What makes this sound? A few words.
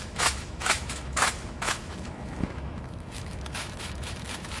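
hair brush strokes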